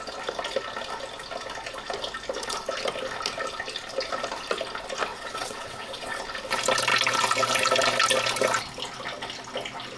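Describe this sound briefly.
Water trickling and splashing from a small garden fountain and a toy water table, with scattered light knocks.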